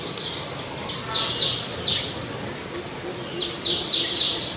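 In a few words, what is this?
bird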